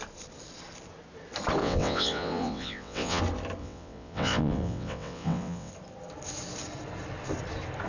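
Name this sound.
elevator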